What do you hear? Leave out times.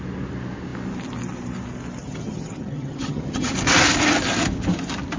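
Handling noise as a plastic tray of dry cat food is slid out of a wire cage cat trap.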